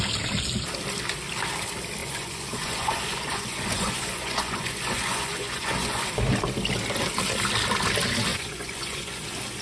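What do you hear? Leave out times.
Kitchen tap running steadily onto bomdong cabbage leaves in a steel bowl in a stainless steel sink, splashing as hands rinse and rub the leaves under the stream.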